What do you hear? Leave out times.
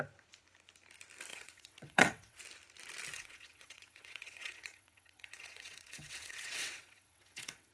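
A plastic wrapper crinkling and rustling as it is peeled off a Barbie Color Reveal doll.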